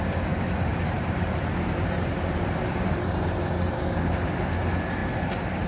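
Kubota DC-105X rice combine harvester running steadily under load while it cuts and threshes ripe rice: a constant diesel engine drone with the machinery working.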